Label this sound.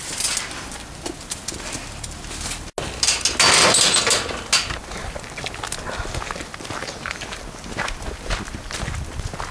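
dog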